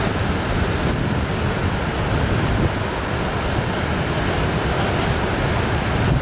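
Floodwater released through the Pensacola Dam's open floodgates, churning as whitewater in the Neosho River: a steady rushing roar of turbulent water.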